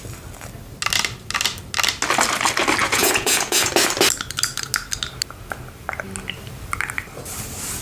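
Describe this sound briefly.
Close-miked cosmetic ASMR sounds in several short clips: dense crackling and tearing as a glitter peel-off face mask is pulled away from the skin, among taps and the handling of cosmetic tubes and applicators.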